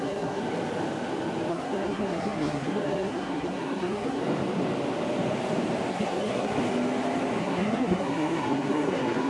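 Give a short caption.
Tokyo Metro 05N series train pulling out of the station: the whine of its Mitsubishi VVVF inverter traction motors, several tones that shift slowly in pitch, over wheel and rail noise that grows gradually louder.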